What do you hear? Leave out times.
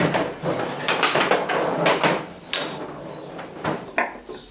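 Table football (foosball) game on a wooden table: quick, irregular knocks and clacks as the figures strike the ball, the ball hits the table's walls, and the rods bang.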